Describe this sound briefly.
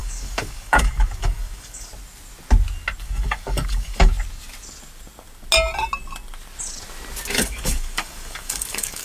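Stainless steel cup and spoon clinking, with water poured into the cup and scattered knocks of metal on a wooden table.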